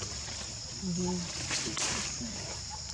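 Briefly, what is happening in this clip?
A steady high-pitched insect drone, with two short, low murmured voice sounds and a couple of sharp clicks.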